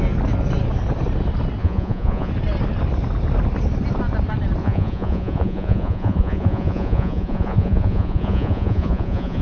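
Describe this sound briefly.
Wind buffeting the microphone as a steady low rumble, with the chatter of a crowd of people mixed in underneath.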